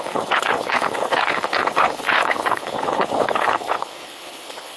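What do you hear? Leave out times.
Masking tape being pulled off the roll and pressed down with rustling newspaper, in three spells.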